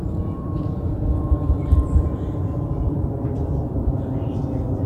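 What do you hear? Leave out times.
Jet noise from a Boeing 777-300ER's GE90-115B engines passing overhead: a steady low noise with a faint whine slowly falling in pitch as the aircraft moves away.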